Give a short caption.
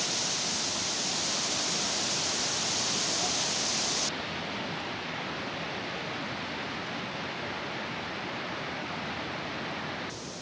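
Muddy floodwater rushing: a steady, hissing rush of water flowing down a village lane and pouring through gaps in a dry-stone wall.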